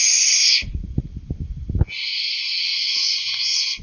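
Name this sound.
insects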